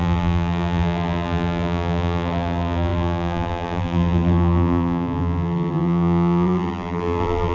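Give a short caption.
2003 Porsche 911 Carrera (996) flat-six exhaust through 'Gundo-hack' modified mufflers, on the move.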